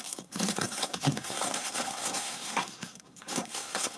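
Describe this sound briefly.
Scissors cutting through packing tape on a cardboard box, with tape tearing and cardboard flaps rustling and crackling in irregular bursts as the box is opened.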